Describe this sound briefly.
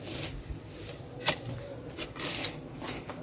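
Shovel blade digging into dry, grass-covered soil.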